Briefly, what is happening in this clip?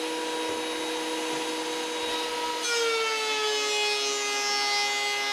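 DeWalt three-knife benchtop thickness planer running with a steady motor whine.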